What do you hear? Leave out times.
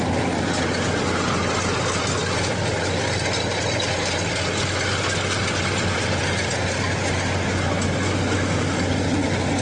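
Kubota DC-series rice combine harvester running steadily at close range, its diesel engine humming under the whir of the cutter and threshing gear as it harvests standing rice.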